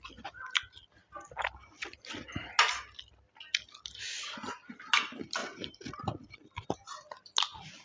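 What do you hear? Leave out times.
Close-up eating sounds of a man eating mutton curry and rice by hand.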